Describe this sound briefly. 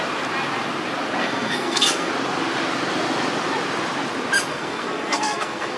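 Steady outdoor background hiss with a few short, sharp high chirps.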